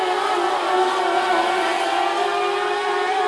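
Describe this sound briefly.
Several mini late model race cars running at speed together, a blend of engine notes that rise and fall slightly as they circle the track.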